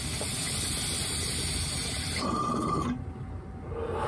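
A long inhale through a glass water bong fitted with a disposable vape pen: a steady airy hiss for about two and a half seconds, then a brief louder rush that stops about three seconds in.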